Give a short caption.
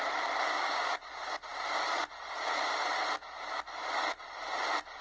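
Shortwave static and hiss from the Eton Grundig Executive Satellit's speaker as it is tuned slowly up through the 80-metre amateur band with no station found. The hiss is broken by many short gaps.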